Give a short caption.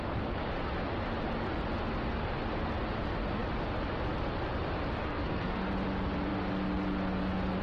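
Waterfall in spate, heavy muddy water crashing down over a rock ledge: a loud, steady rush of falling water with a deep rumble underneath.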